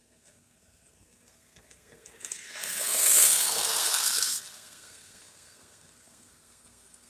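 O gauge model train, a Class 35 Hymek diesel locomotive with a boxcar and caboose, running close past on O27 tinplate track: the rolling rumble of wheels on the metal rails builds over about a second, is loudest for about a second and a half, then drops off sharply as the train moves away.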